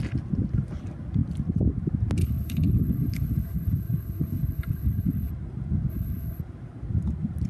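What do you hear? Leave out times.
Wind buffeting the microphone: a fluctuating low rumble, with a few clicks and knocks scattered through it.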